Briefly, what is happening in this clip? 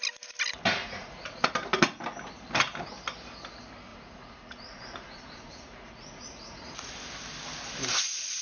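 Unique-brand aluminium pressure cooker whistling.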